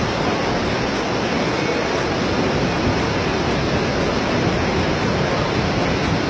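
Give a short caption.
Steady rushing of a fast whitewater river far below, an even noise with no distinct events.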